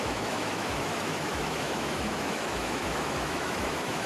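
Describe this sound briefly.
The Aare river rushing through the narrow gorge: a steady, dense rush of fast-flowing water.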